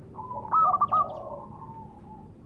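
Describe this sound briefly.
Zebra dove (perkutut) cooing.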